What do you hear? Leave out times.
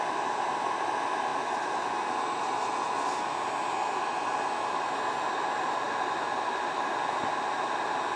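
Electric heat gun running steadily at about 600 degrees, its fan giving a constant rush of air with a faint steady whine, while it melts polyethylene tarp plastic.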